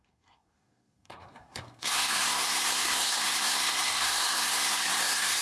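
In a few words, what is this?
impact wrench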